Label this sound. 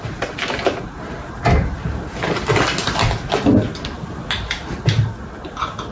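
paper wrapper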